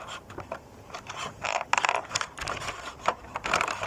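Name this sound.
plastic packaging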